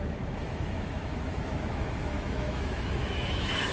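Steady rumble of city street traffic, with a brief hissing swell near the end.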